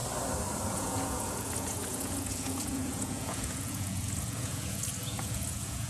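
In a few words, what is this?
pouring water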